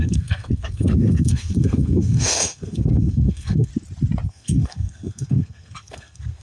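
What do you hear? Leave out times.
Walking footsteps on a dry, cracked dirt track, with steady small clicks and crunches throughout, and bouts of low rumble on the microphone now and then.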